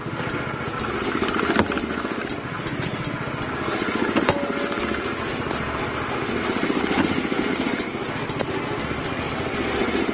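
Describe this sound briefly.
Cement mixer running steadily.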